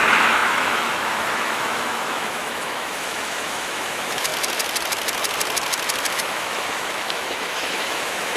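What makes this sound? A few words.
surf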